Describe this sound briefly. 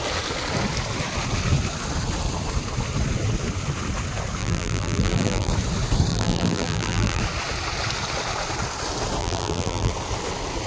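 Steady rushing noise of wind buffeting the microphone, with a flickering low rumble, over water running along earthen irrigation channels.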